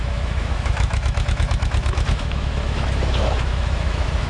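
Same tractor's diesel engine running steadily as it pulls a trailer through a shallow stony river, with a rapid even beat of engine firing.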